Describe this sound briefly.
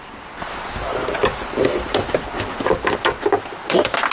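A pry tool working a plastic trim clip on a van's headliner.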